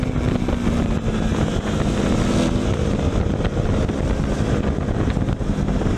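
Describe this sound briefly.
KTM motorcycle engine running under way, its pitch rising and falling as the throttle is opened and closed, under heavy wind noise on the microphone.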